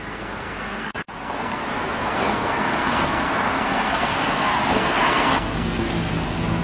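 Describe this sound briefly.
City-street road traffic, with buses and other heavy vehicles running and passing, their engine note changing abruptly several times.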